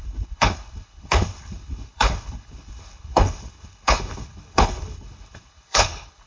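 Footsteps on dry, stony ground: seven sharp steps about a second apart, dying away near the end.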